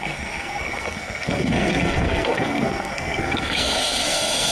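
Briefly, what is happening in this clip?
Scuba diver breathing through a regulator underwater.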